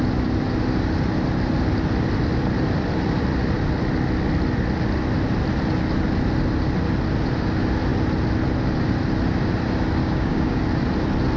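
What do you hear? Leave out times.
BMW R1250GSA motorcycle riding at a steady cruising speed, its boxer-twin engine droning evenly under heavy wind rumble on a camera mounted on the front of the bike.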